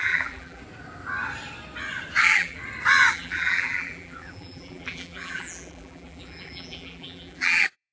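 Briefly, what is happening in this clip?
Crows cawing in the trees.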